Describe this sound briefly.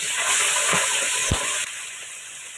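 Small salt-and-turmeric-coated fish sizzling as they fry in hot oil in a wok, stirred with a spatula.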